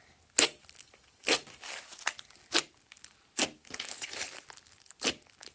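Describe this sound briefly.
Thick slime being kneaded and pressed by hand.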